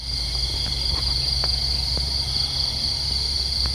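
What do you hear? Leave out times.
Steady high-pitched drone of an insect chorus over rice fields, with a steady low hum beneath.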